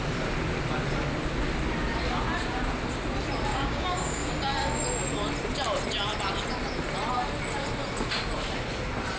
中山區晴光里, Taipei City - Walking in the alley
Walking in the alley, Environmental Noise, Site noise
Sony PCM D50+ Soundman OKM II
Taipei City, Taiwan, 27 April 2014, 10:58